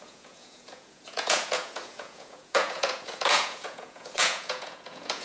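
Plastic screen bezel of a Dell Latitude E6540 laptop being pressed onto the display lid, its clips snapping into place in several sharp clicks about a second apart, with light plastic handling between them.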